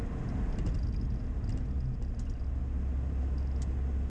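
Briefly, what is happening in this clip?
Car engine and tyre noise heard from inside the cabin while driving.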